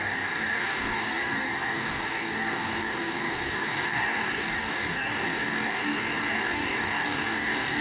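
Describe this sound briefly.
Handheld hair dryer running steadily on its low setting, blowing air over wet watercolor paper to dry the paint. The rush of air swells and eases slightly as the dryer is moved about over the paper.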